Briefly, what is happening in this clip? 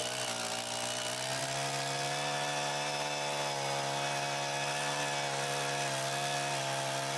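Small engine of a one-man gas post-hole auger running as the bit drills into soil.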